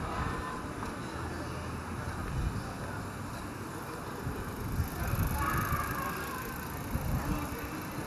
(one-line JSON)
{"title": "Avenue du Mont-Royal E, Montréal, QC, Canada - Busy street, skater and chatter", "date": "2021-08-18 20:10:00", "description": "Mont Royal ave, Zoom MH-6 and Nw-410 Stereo XY", "latitude": "45.53", "longitude": "-73.58", "altitude": "51", "timezone": "America/Toronto"}